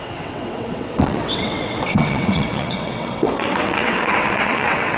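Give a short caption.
Table tennis rally.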